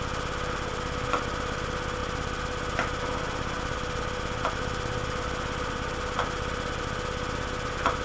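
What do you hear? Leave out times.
Steady hiss and hum of a recording's noise floor.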